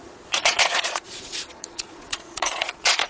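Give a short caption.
Irregular clicks, knocks and rattles of metal bobbins and small tools being handled in the wooden accessory box of a hand-crank Singer sewing machine's case, and of the machine itself being touched, over a faint steady hum.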